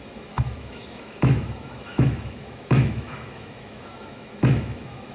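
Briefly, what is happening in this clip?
Wooden pestle pounding damp flour in a mortar: about eight dull thuds at uneven spacing.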